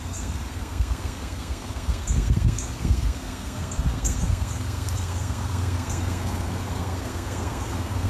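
Outdoor evening ambience: scattered short, high chirps from small creatures over a steady low rumble on the microphone, with a few dull bumps about two and a half seconds in.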